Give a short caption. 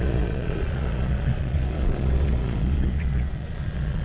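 Car engine and road noise while driving a winding mountain road: a steady low rumble whose engine note shifts up and down several times.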